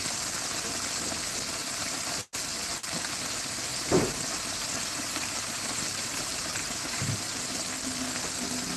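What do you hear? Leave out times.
Breaded chicken pieces deep-frying in hot oil in a frying pan: a steady, high crackling sizzle.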